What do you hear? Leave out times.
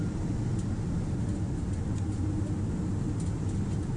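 Inside the cabin of a Boeing 777-200ER landing.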